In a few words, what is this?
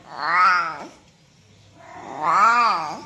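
cat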